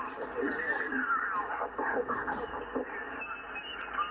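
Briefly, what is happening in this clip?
Yaesu FT-710 HF transceiver's receiver audio as the VFO is tuned across the 40-metre band in LSB: narrow, tinny single-sideband voices slide up and down in pitch as each station is tuned through, on a band crowded with stations packed close together.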